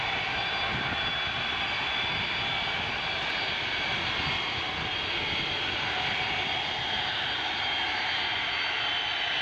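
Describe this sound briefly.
Airbus A330-300's twin turbofan engines running at taxi power as the airliner taxis: a steady rush of engine noise with a high whine on top.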